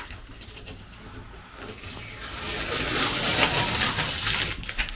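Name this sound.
masking tape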